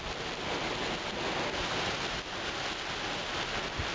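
Torrential rain pouring down onto flooded pavement, a steady dense hiss, with gusting wind rumbling on the microphone.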